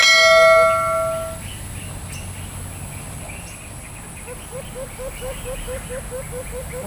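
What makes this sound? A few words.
dove call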